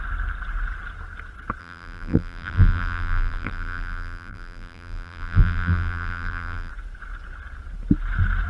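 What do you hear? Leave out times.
Stand-up paddleboard under way on calm water.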